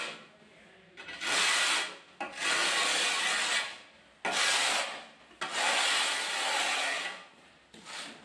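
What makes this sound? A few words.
trowel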